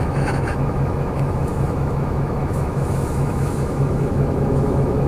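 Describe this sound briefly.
Inside a city bus on the move.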